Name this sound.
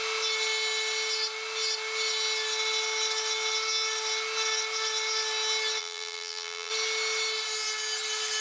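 rotary tool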